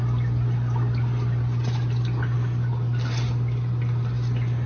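HortiPots aeroponic clone machine running: its reservoir pump hums steadily while water sprays and drips inside the tank.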